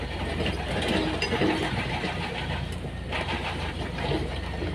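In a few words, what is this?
construction machinery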